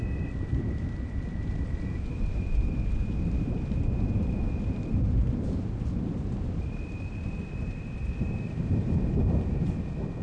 El Altar
Dia de los muertos, Tlaxcala. Tormenta llegando en la noche, grillos.
"Toussaint" mexicaine, Jour des Morts à Tlaxcala, Mexico. Orages au loin, grillons, ambiance de nuit.
Grabado con Sennheiser MKH30/50, Decoded MS
grillos, orage, grillons, dia-de-los-muertos, noche, nuit, tormenta, altar, mexico, thunder, night, tlaxcala, field-recording